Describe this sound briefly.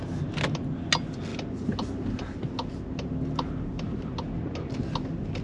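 Volkswagen T-Roc R's 2.0 TSI turbocharged four-cylinder engine with Akrapovic titanium exhaust running steadily at low speed, heard from inside the cabin.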